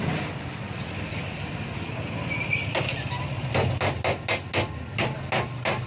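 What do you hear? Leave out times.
Hammer blows on wood at a homemade table-saw bench.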